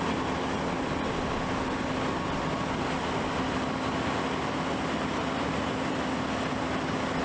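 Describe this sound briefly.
Cummins ISM diesel engine of an Autocar Xpeditor grapple truck running steadily with a constant hum, driving the hydraulics of the Prentice 2124 grapple loader as its boom is worked.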